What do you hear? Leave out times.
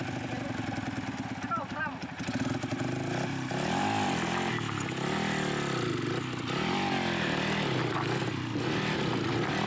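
Trail motorcycle engine running as the bike crawls over loose river rocks, its pitch rising and falling with the throttle, with people's voices over it.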